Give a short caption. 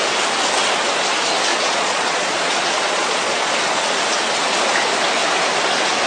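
Steady rain falling on garden foliage and potted plants: an even hiss of rain with scattered small drop ticks.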